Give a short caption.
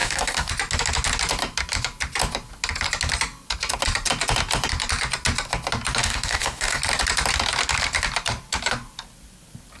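Continuous fast typing on a Chicony KB7601 keyboard with Alps SKCM White switches that have been linearized (click leaves removed), fitted mostly with SGI Beige dye-sub keycaps: a dense run of keystrokes.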